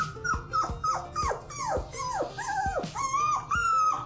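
A young puppy yipping over and over: short high-pitched calls that drop sharply in pitch, about three a second, turning into longer, steadier whining calls about two and a half seconds in.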